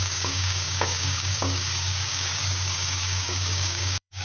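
Chopped vegetables and tomato sizzling in oil in a kadai while a spatula stirs them, at the stage of frying the tomatoes until soft. A few light spatula scrapes against the pan stand out in the first two seconds over a steady low hum, and the sound cuts out for a moment about four seconds in.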